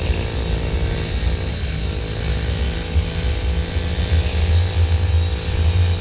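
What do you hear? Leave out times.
Small pit bike engines running steadily.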